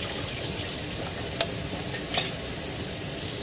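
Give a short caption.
Kitchen work: dishes and utensils clinking against a counter several times over a steady mechanical hum.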